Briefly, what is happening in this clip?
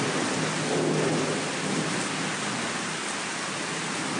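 Heavy summer downpour hissing steadily, with rolling rumbles of thunder.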